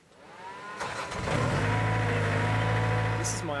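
Aquatic weed harvester's engine coming up to speed over the first second and a half, then running with a steady deep hum.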